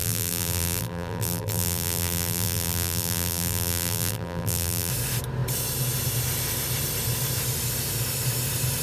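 Airbrush spraying thinned gloss black lacquer paint: a steady hiss of air and paint, broken by about four short pauses as the trigger is let off, and stopping shortly before the end.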